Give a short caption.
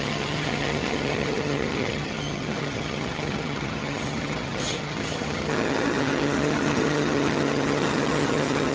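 Heavy diesel engines of an asphalt paver and the tipper truck feeding it, running steadily during asphalt paving.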